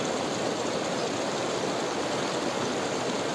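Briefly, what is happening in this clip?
Glacier meltwater running steadily through an ice cave, a continuous rushing of water over rocks, with a few faint drips from the melting ice roof.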